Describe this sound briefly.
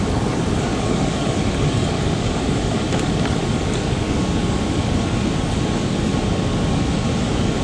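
Steady rush of fast river water from a spillway waterfall and rapids, an unbroken noise with no pauses.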